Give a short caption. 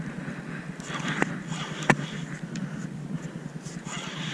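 Wind hiss on the microphone with a few sharp knocks and clicks.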